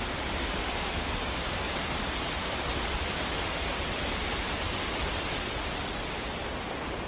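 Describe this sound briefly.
Steady rushing of falling water: first a tall waterfall plunging down a rock cleft, full of deep rumble.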